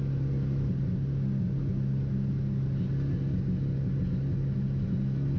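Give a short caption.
Mazda RX-7's rotary engine being driven hard.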